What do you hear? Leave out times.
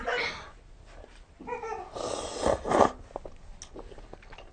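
Chicken thukpa noodles eaten close to the microphone.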